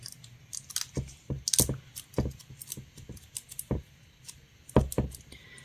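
Gloved fingers pressing crumpled fantasy film into wet resin in a silicone mould: a string of faint, irregular clicks and crackles, the sharpest pair about four and a half seconds in.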